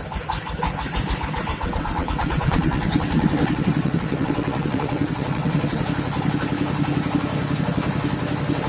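Engine of a mobile rice milling machine running with a fast, even beat. About three seconds in it picks up and grows louder and fuller as the mill and its blower come up to speed, filling the long discharge hose with air.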